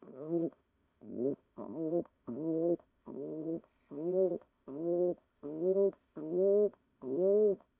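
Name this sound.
pigeon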